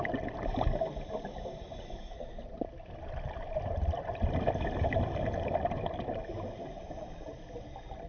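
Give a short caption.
Scuba diver breathing through a regulator, heard underwater.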